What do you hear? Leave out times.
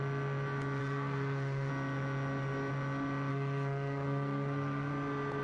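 HobbyKing TL2000 radio-controlled float plane's electric motor and propeller heard from onboard.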